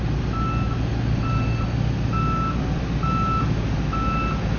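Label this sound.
backup alarm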